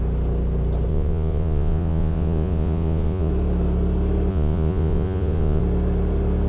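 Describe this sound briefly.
Polaris RZR XP Turbo's turbocharged twin-cylinder engine running at a steady low speed while the side-by-side crawls along a snowy trail.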